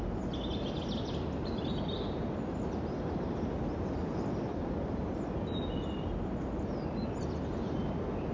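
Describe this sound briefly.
Outdoor ambience: a steady low rumble with small birds chirping now and then.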